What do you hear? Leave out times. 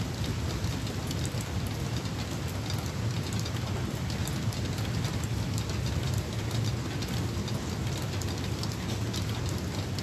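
Rain falling steadily in a thunderstorm: an even hiss with many small drop ticks.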